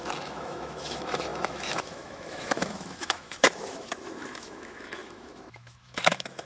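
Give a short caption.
Skateboard wheels rolling on asphalt, broken by several sharp clacks of the board's tail popping and landing.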